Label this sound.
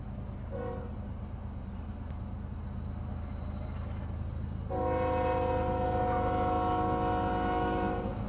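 freight train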